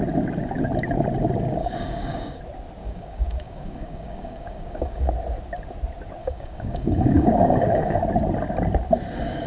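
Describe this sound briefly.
Scuba regulator breathing heard underwater through an action-camera housing.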